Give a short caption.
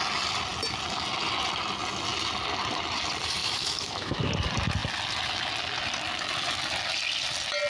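Hot oil sizzling steadily as pieces of wheat-flour dough deep-fry in a steel kadai, with a wire spider strainer stirring and lifting them.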